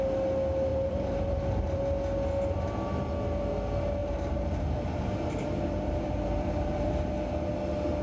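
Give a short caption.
Class 185 electric locomotive's traction converters and motors whining as the freight train gathers speed, the whine rising slowly in small steps, heard from the cab.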